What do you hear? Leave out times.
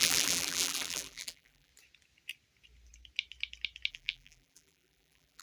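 Clear plastic bag crinkling and rustling in irregular bursts as hands dig through the dolls inside it.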